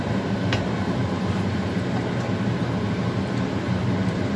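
Steady mechanical hum in the background, with one light click of a plastic serving spoon against the dish about a second in.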